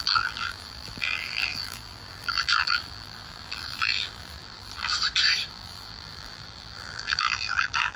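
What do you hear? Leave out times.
Footsteps crunching through grass and dead leaves, in uneven short runs of steps, over a faint steady high-pitched tone.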